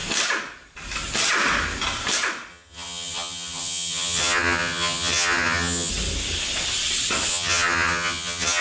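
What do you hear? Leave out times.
Power ratchet run in many short bursts with a hiss, backing out the 10 mm bolts that hold the transmission's valve body.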